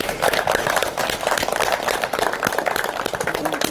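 A small group of people clapping their hands in applause, the separate claps distinct and irregular, with some voices among them.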